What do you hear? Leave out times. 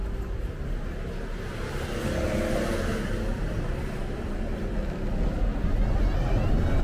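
A car driving past on the road.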